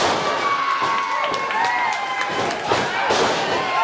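A wrestler's body slamming onto the ring mat: several heavy thuds, the first right at the start and more about three seconds in, with spectators shouting and calling out.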